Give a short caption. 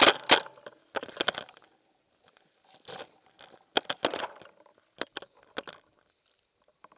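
Paintball marker firing.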